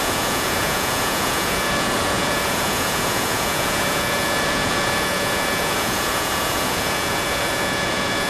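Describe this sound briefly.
Electric motor and propeller of a Go Discover FPV airplane running steadily in flight, heard through its onboard camera: a constant whine of several even tones over a steady rushing noise.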